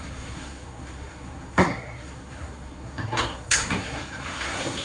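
Dishes and cutlery clinking: one sharp clank nearly two seconds in, then a few lighter clinks a second or so later.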